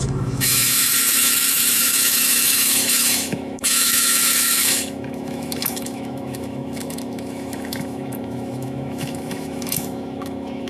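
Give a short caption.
Cordless electric screwdriver running in two spurts.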